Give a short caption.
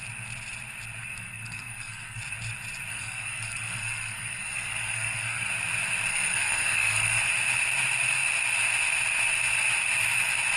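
A car driving along at road speed.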